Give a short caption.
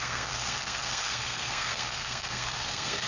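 Scrambled eggs and tomatoes sizzling in a frying pan while a wooden spatula stirs and scrapes through them, with a few sharp clicks of the spatula against the pan.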